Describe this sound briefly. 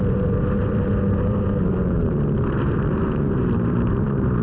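Racing motorcycle engine heard from an onboard camera, running loud at high revs with a steady, slightly rising pitch.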